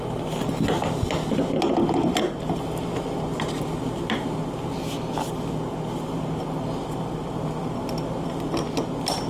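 Metal hinge hardware (bolts and washers) clinking and rattling as it is handled and fitted into a refrigerator door hinge. There is a quick flurry of clicks about half a second in, then a few single clicks later.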